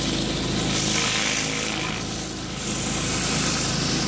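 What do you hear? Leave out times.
Pressure washer running steadily, its engine drone under the continuous hiss of water jets from a Whisper Wash Classic surface cleaner's spinning four-nozzle bar on concrete.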